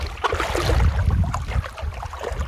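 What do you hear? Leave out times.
Shallow river water splashing and sloshing around a child's legs as he wades.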